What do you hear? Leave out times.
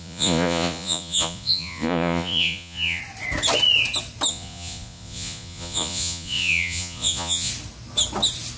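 Female green-winged saltator (trinca-ferro) calling.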